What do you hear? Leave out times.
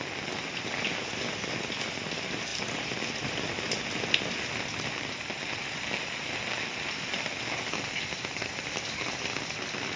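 Heavy storm rain pouring steadily onto a rooftop, potted plants and standing water, with scattered sharper drop hits.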